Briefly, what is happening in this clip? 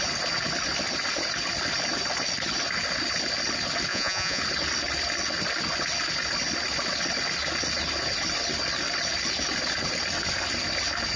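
Steady rush of flowing water.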